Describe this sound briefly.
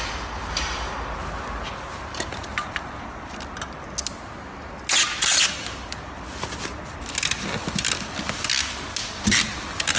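Packing paper and bubble wrap rustling and crinkling as a bundle is wrapped.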